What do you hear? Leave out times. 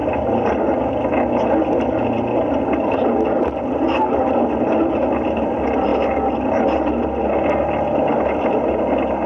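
Side-by-side UTV's engine running steadily as it climbs a rocky trail, heard from the driver's seat.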